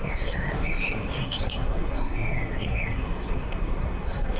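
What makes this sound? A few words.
bird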